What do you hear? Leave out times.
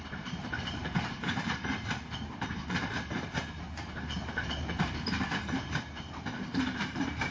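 AC Duronto Express passenger coaches rolling past, their wheels clattering rhythmically over rail joints.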